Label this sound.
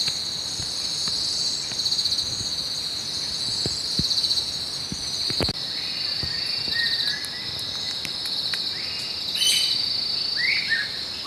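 insects and birds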